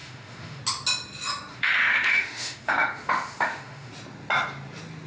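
A metal spoon clinking and scraping against a small glass bowl as ghee is spooned out, followed by a few sharp knocks and scrapes against the glass dish as the flour mixture is worked by hand.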